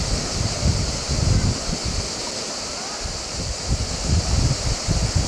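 River rapid rushing over rocks, a steady hiss of white water, with gusts of wind buffeting the microphone.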